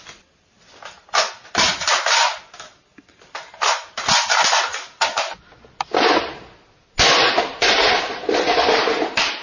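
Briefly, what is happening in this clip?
Metal clicks and clatter of a Type 95 (QBZ-95) bullpup rifle being handled as its magazine is pulled out and seated, in repeated bunches with rattling and rustling between them.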